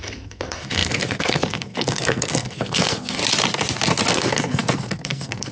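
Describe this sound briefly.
IKEA RENSARE plastic mesh bag being unrolled, unwrapped and handled, crinkling and rustling.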